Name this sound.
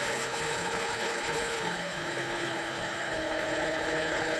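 blender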